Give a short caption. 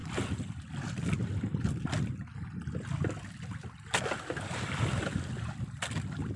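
Wind buffeting the microphone and sea water washing against a small outrigger boat, with a few sharp light knocks scattered through.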